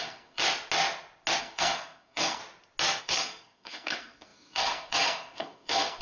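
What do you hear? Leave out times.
Hand hammer striking sheet metal clamped in a bench vise, shaping a fender patch panel.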